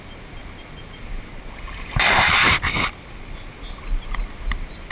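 Water splashing for about a second, a little over two seconds in, over the faint steady rush of the river.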